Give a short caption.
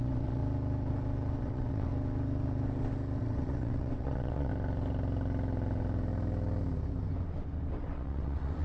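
2023 Harley-Davidson Road Glide ST's Milwaukee-Eight 117 V-twin running at a steady cruise.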